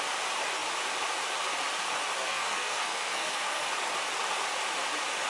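Small waterfall and stream rapids rushing steadily.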